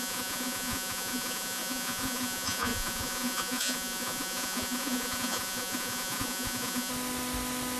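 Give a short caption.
Steady electrical hum throughout, with a few scattered sharp clicks and taps of a small screwdriver and plastic keyboard keys as the keys are screwed back onto the keybed.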